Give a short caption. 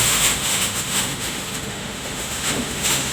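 Thin plastic bag, worn as a glove for kneading, crinkling and rustling as it is peeled off a wet hand.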